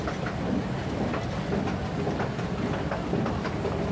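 Metro station escalator running: a steady low rumble with a stream of light clicks and clacks.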